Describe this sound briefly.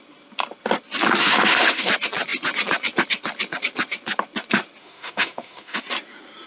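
Screwdriver driving a long screw into the sheet-metal case of a VCR power supply. A few separate clicks come first.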